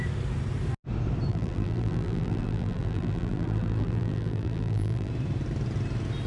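Dense motorbike and scooter traffic running steadily, a continuous hum of many small engines. The sound drops out for a split second about half a second in.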